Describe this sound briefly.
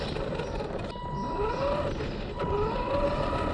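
Electric motor of a remote-control car whining as it drives over asphalt, with a steady tone and a pitch that rises a couple of times as it speeds up.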